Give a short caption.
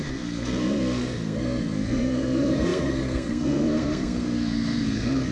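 Kawasaki dirt bike engine under way on a trail, heard close up from the rider's helmet camera, revving up and falling back over and over as the rider works the throttle and gears.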